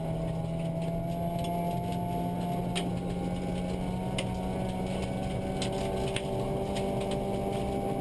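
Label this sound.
rally car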